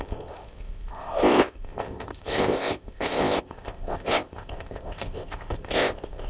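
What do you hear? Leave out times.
A person slurping spicy rice noodles from a bowl of broth: several long, noisy slurps.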